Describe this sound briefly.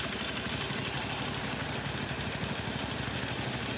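Motorcycle engine idling steadily at an even pitch and level, with no revving.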